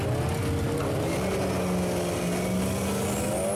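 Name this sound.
race car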